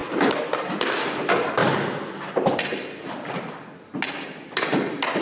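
Irregular sharp knocks and thuds, about two a second, each with a short echo: hockey pucks and gear striking the boards and pads during rink practice.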